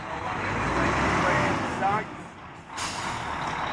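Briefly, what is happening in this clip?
A heavy tipper lorry's diesel engine running as it drives off.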